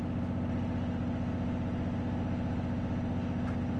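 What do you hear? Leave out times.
Diesel-hauled 12-series passenger train running, heard from on board: a steady diesel engine hum over rolling wheel-and-rail noise.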